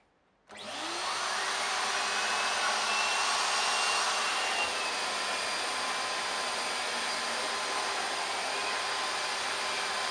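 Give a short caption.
Numatic Charles CVC370-2 wet-and-dry vacuum cleaner with a 1000-watt motor: a click.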